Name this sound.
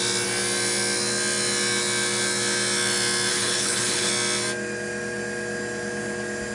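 lathe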